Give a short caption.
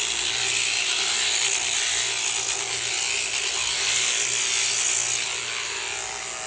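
Electric sheep-shearing handpiece running steadily as it cuts through the fleece.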